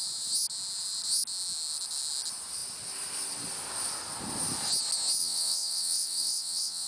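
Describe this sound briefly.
Hieroglyphic cicada (Neocicada hieroglyphica hieroglyphica) calling: a continuous high-pitched buzz made of rapid pulses.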